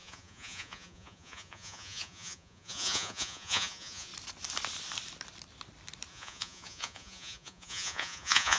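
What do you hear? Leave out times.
Pages of a handmade junk journal turned by hand: crinkled, aged paper pages rustling and crackling in several bouts, with quiet pauses between.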